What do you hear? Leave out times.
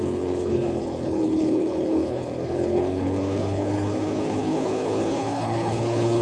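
Diesel Dodge Ram pickup's engine running at full throttle under load as it drags a pulling sled.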